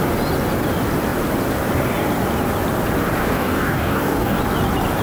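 Steady low rushing noise at the Strokkur geyser, with faint high flickers now and then.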